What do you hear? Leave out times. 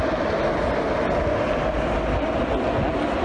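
Forest fire burning through conifer trees: a loud, steady rushing noise with a low rumble underneath.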